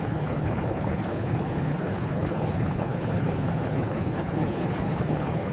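Ship's engine running with a steady low rumble.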